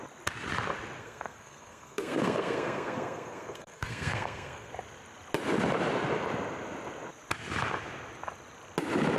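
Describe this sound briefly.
Consumer artillery shells (Magnus Rainboom Shells) fired one after another from a launch tube and bursting in the air.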